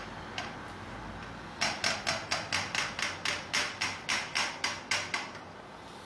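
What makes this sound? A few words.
frying pan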